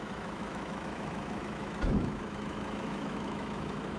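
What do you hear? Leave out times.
Parked passenger minibus engine idling steadily.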